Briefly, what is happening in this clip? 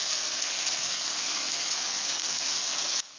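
Heavy rain falling in a thunderstorm, a steady hiss that slowly grows louder.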